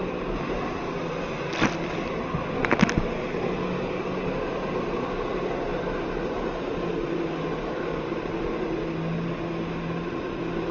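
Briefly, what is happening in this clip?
Personal watercraft engine running steadily at high revs, driving its jet pump to push water up the hose to a flyboard, with water rushing around the hull.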